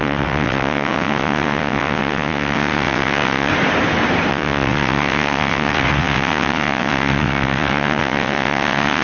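Steady rush of a flooded river running fast over its banks, growing a little louder about two and a half seconds in.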